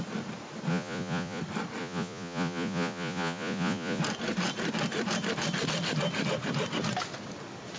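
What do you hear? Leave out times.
A saw cutting through a thin wooden branch in quick back-and-forth strokes.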